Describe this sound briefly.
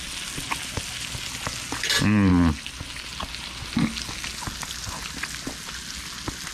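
Chicken breasts sizzling and crackling in a frying pan with butter and oil, a steady hiss dotted with small pops.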